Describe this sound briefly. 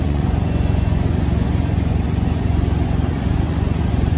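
Heavy diesel semi-truck engine running steadily at low speed as a tractor-trailer reverses slowly.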